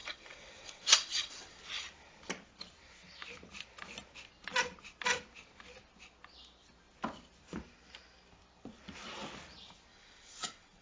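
Irwin Quick-Grip one-handed bar clamp being set and tightened across a glued crack in a wooden rail: scattered clicks and knocks of the clamp's trigger and jaws and of the wood on the bench, with a short rasp of handling about two thirds of the way in.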